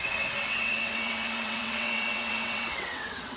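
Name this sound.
electric motor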